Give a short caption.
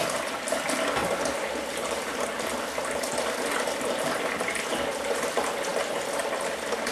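Tap water running into a sink while a paintbrush is worked in soapy water, with scattered small knocks and clicks.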